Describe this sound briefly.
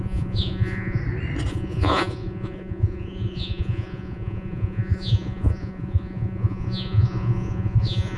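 Rigid PVC pipes and fittings knocking and clacking as they are handled and pushed together.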